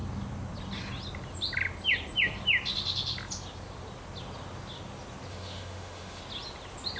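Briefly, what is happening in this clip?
Common nightingale singing.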